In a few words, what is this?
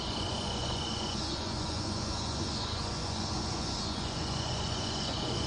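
insect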